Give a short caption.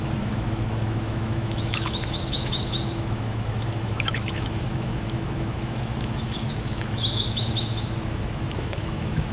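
Lake water lapping steadily against the shore.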